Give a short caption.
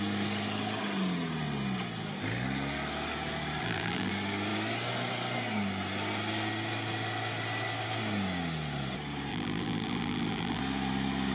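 Modified UAZ off-roader's engine revving up and down several times as it strains to pull the truck through a deep mud rut.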